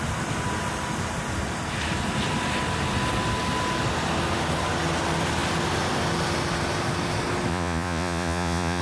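Steady rushing noise of wind and surf at the shoreline, with a faint steady hum underneath from a few seconds in.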